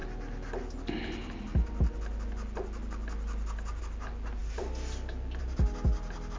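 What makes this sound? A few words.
marker pen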